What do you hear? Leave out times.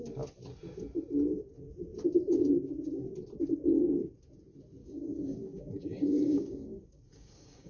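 Racing pigeons cooing in two long stretches of low, rolling coos, with scattered small handling clicks.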